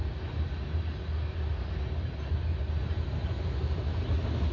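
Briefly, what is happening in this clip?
Freight train of tank cars rolling past close by: a steady rumble of steel wheels on the rails.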